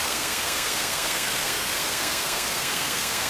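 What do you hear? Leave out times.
Steady, even hiss of static with nothing else in it: an audio channel carrying noise only, no sound signal.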